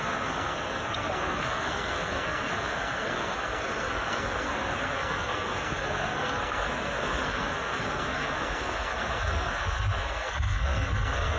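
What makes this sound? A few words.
river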